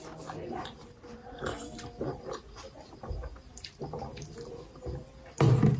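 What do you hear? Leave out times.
Eating sounds: chewing and slurping of noodles, with light clicks of forks and spoons against steel plates.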